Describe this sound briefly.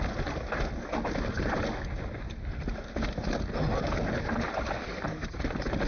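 Mountain bike riding fast down dirt singletrack: tyres rolling over dirt and roots, with irregular clatter and knocks from the bike rattling over bumps above a steady low rumble.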